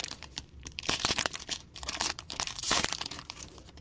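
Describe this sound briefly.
Plastic wrapping on a 2020 Topps Tier One trading-card box being torn open and crumpled by hand.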